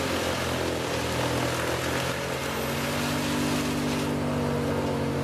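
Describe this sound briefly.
Forwarder-mounted wood chipper on a Komatsu 890.3 chipping crane-fed logging slash: a loud, steady engine-and-drum din with crackling from the branches being shredded. The engine note dips and recovers several times as loads of branches go in.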